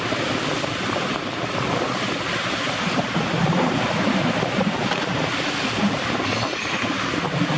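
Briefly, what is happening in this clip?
Jet ski engines running and revving over rough wake water, with steady splashing and wind on the microphone.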